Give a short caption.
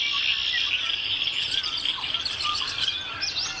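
A dense chorus of many birds chirping and singing at once.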